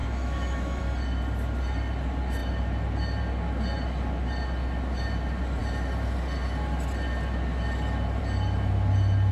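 Diesel locomotive idling with a steady low rumble, which swells briefly near the end.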